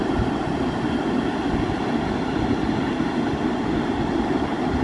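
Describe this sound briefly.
Floodwater rushing across a roadway: a steady, unbroken rush of turbulent water.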